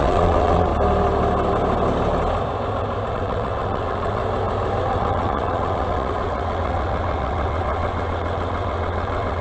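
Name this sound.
excavator engine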